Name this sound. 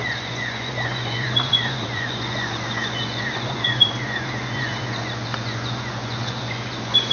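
animal call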